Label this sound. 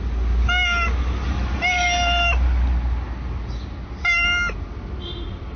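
cat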